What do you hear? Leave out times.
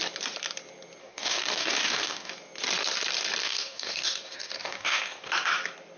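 Kitchen food-prep handling in repeated bursts: a plastic food bag crinkling and shrimp pouring and clattering into a stainless steel bowl.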